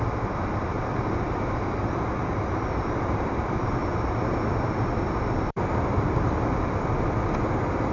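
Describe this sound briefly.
Steady road and engine noise of a car cruising at highway speed, heard from inside the cabin through a dashcam microphone.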